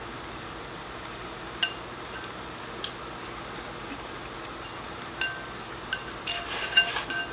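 Chopsticks clinking and scraping against a glazed ceramic rice bowl as the last rice is shoveled in. There are a few separate light clinks, then a quick run of clinks with a short ringing tone from the bowl near the end, over a steady low background noise.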